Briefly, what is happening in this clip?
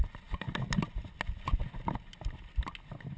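Mountain bike ridden fast over a dirt forest trail, heard from a camera riding on the bike or rider: a constant irregular clatter of knocks and rattles as it hits bumps, over tyre noise and a low rumble.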